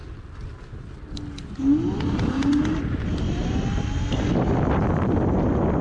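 Dualtron Thunder electric scooter picking up speed: about one and a half seconds in, a steady rush of wind and road noise sets in on the mic, with a faint whine rising in pitch a little later.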